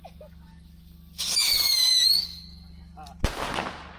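A whistling firework rocket in flight: a loud, shrill whistle that falls slightly in pitch and lasts about a second, then a sharp bang as it bursts, about three and a half seconds in.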